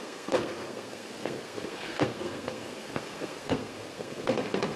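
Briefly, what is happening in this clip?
Fireworks display.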